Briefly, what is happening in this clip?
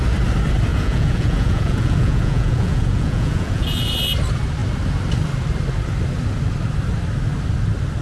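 Road traffic with a steady low rumble, broken by vehicle horns.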